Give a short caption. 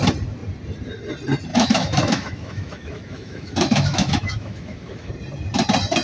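A double-stack freight train of well cars rolls steadily past.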